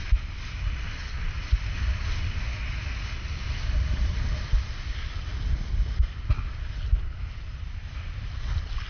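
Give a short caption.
Wind buffeting the microphone of an action camera worn by a kiteboarder as the board skims choppy water.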